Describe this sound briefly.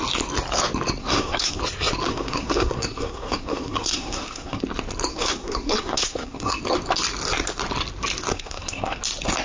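Close-up crunching and chewing of crispy fried chicken (Mexicana Ppurigo chicken): a dense run of irregular sharp crackles as the coated crust is bitten and chewed.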